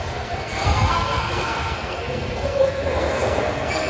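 Echoing indoor badminton hall in play: a few sharp racket hits and footfalls from several games on the court mats, over indistinct players' voices calling across the hall.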